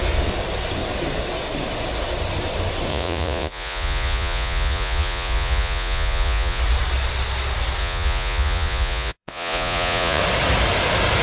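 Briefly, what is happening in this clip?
Steady high insect chirring of a tropical forest at night.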